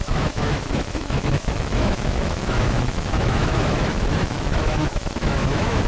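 FM radio static: a steady hiss from a receiver tuned to the ISS's 145.800 MHz downlink, broken by brief dropouts, with no clear voice coming through.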